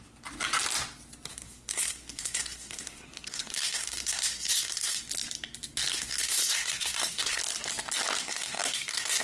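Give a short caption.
Foil wrapper of a trading-card pack crinkling and tearing as it is opened by hand.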